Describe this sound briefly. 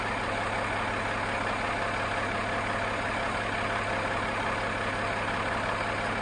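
Big Cam Cummins inline-six diesel in a 1989 Peterbilt 379 idling steadily.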